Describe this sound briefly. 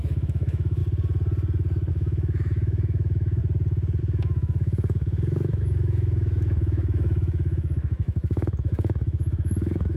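ATV engine running steadily under throttle while being ridden, a fast even putter with little change in pitch.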